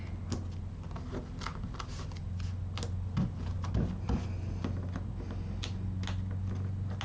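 Hands handling die-cut cardstock pieces and craft tools on a craft mat: scattered light clicks and taps, with three louder knocks about three to four seconds in, over a steady low hum.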